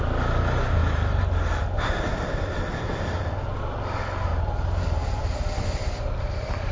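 A motor vehicle engine running steadily at low revs, a low, even sound with a fast pulse to it.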